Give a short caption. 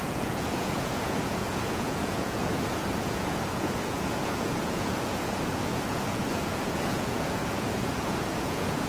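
Steady rushing of a small waterfall and mountain stream pouring over boulders, an even, unbroken water noise.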